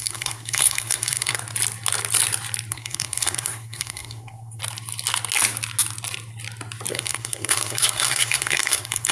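Foil wrapper of a Free Fire trading-card pack crinkling and tearing as hands rip it open and pull out the cards, a steady stream of crackles with two loud sharp tears, one about five and a half seconds in and one near the end.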